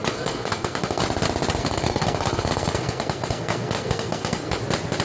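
Gunfire at a shooting range: rapid sharp shots, several a second, overlapping with no break.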